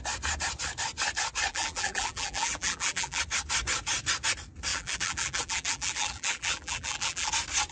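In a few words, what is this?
sandpaper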